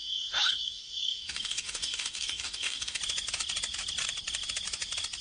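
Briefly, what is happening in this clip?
Chirping crickets: a steady high trill with fast ticking.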